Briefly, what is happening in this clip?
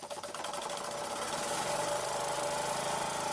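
Jensen Model 70 model steam engine running under steam, with a rapid hissing exhaust beat.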